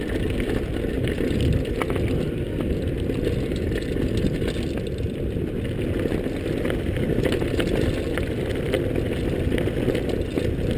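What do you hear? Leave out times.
Mountain bike rolling fast down a gravel trail.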